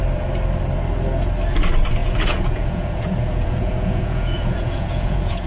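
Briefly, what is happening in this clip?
Heavy earthmoving machine's engine running steadily, heard from inside its cab, with a couple of loud knocks from the machine at work.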